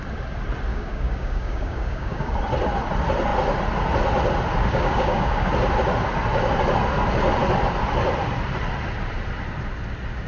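An electric commuter train passing, its running noise swelling about two and a half seconds in and fading away near the end.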